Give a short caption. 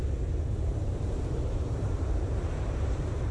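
Wind buffeting the microphone in a steady low rumble, over the wash of breaking surf.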